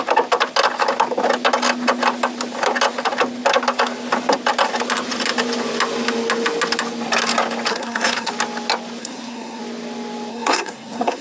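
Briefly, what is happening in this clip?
Rapid, irregular metallic clicking and rattling of hand tools and fasteners as the tail-light panel is worked on inside a car trunk.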